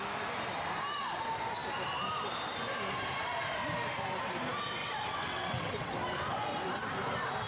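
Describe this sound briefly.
Busy indoor volleyball hall: many overlapping voices of players and spectators echoing in a large room, with the ball being struck and bouncing on the court and shoes squeaking.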